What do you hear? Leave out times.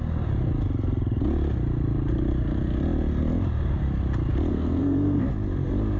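Enduro dirt bike engine revving up and down continuously while being ridden, its pitch rising and falling with the throttle.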